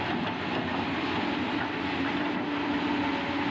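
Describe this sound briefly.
Komatsu PC200 hydraulic excavator's diesel engine running steadily at working speed close by, with a steady hum.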